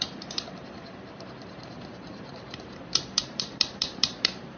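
Metal mesh sieve being tapped and shaken over a plastic bowl to sift flour: a few light taps near the start, then a quick run of about seven sharp taps, some five a second, a little past the middle.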